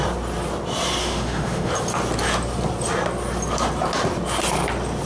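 Two boxer dogs breathing hard and mouthing at each other as they wrestle over a plush toy, with a few short sharp noises about three and a half to four and a half seconds in.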